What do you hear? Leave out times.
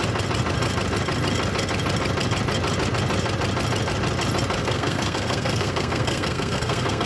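Motor-driven sewaiyan (vermicelli) extruding machine running steadily under load as dough is fed in and strands are pressed out, with a fast, even mechanical beat.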